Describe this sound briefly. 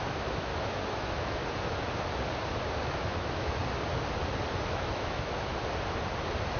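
A steady, even rushing hiss like static, with no other sound standing out.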